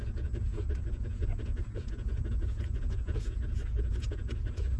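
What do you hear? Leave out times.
Mother dog panting steadily over a low, even rumble while her newborn puppies nurse.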